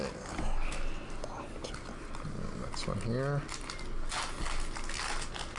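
Trading-card pack wrappers crinkling and rustling in irregular bursts as packs are torn open and cards are handled, loudest about a second in. A brief voice-like sound comes about halfway through.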